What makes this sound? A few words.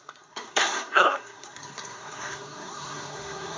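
frying pan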